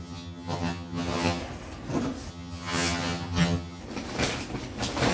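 Hands rummaging in a cardboard shipping box: packing paper, bubble wrap and a plastic bag rustling and crinkling, with a few knocks against the cardboard, the loudest a dull thump about three and a half seconds in.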